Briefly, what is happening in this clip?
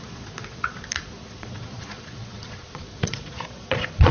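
Scattered clicks and light knocks of a vacuum cleaner motor and its rubber mounting ring being handled.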